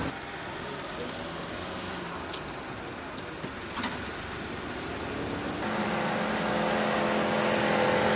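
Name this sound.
van engine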